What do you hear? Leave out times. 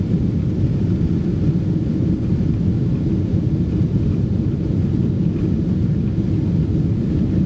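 Steady low drone of a Boeing 777-200's jet engines at climb power, with rushing airflow, heard inside the cabin as the airliner climbs after takeoff.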